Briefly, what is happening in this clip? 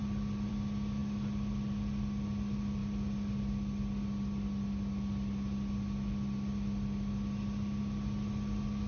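Steady drone of a Piper Turbo Arrow's turbocharged six-cylinder Continental engine and propeller, heard inside the cabin during the landing approach.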